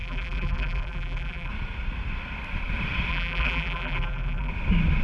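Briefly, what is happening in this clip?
Motorcycle being ridden along a road: the engine runs steadily under a rush of wind on the camera microphone.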